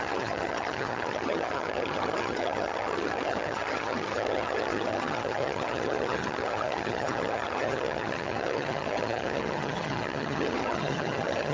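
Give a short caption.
Shallow rocky stream running steadily, a continuous babble of water over stones.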